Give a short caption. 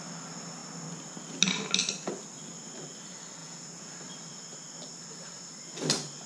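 Hammer tapping a screwdriver against the fuel pump lock ring on a fuel tank, driving the ring round to lock the new pump in place.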